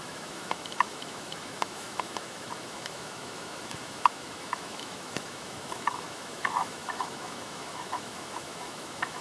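Light, irregular clicks and taps over a steady hiss, from a person walking across bare flooring with a handheld camera.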